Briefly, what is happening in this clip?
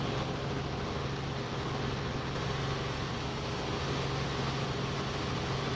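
Robinson R44 II helicopter in flight, heard inside the cabin: its piston engine and rotors make a steady drone with a strong low hum and a fainter higher tone over a constant rushing noise.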